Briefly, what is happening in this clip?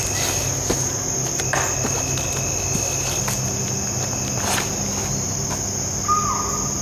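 Steady high-pitched insect chorus from the surrounding woods.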